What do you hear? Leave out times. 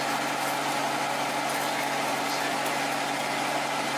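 Pot of water at a rolling boil on the stove.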